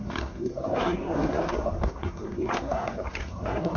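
Close-miked eating sounds: a person chewing a mouthful of rice, with many short wet mouth clicks and smacks, while fingers mash rice and daal on a paper plate.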